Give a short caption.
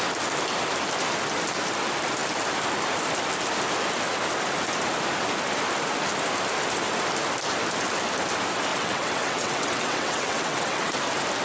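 Gentle rain falling steadily: an even hiss with a few single drops ticking here and there.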